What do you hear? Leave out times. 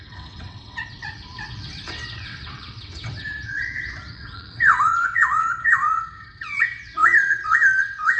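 Black-throated laughingthrush (poksay Hongkong) singing loud bouts of clear whistled phrases: falling slurred whistles and quick runs of repeated notes, with quieter pauses between bouts.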